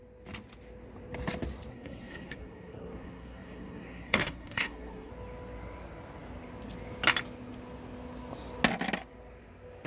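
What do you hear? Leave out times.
Brass plumbing fittings and valve parts clinking as they are handled, dropped and sorted.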